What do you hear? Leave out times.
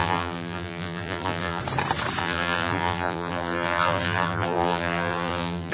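Wet block of sand and fine gravel being squeezed and crumbled by hand, grit and clumps trickling and splashing into shallow water in a plastic tub, in uneven gritty surges.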